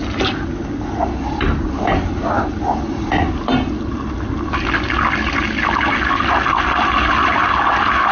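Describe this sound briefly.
A wooden spatula stirs melted butter in a steel pot.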